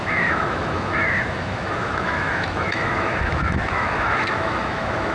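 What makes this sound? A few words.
bird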